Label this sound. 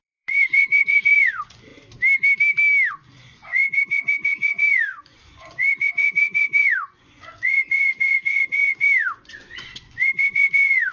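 whistling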